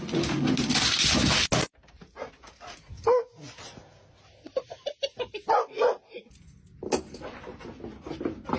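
A loud rush of noise for the first two seconds, then a dog barking in scattered short calls.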